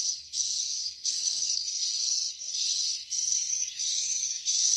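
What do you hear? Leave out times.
Edible-nest swiftlet calls: dense, continuous high-pitched chirping and twittering, with a rapid rising note repeating in a steady pattern.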